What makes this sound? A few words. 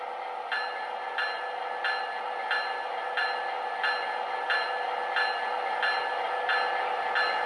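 model train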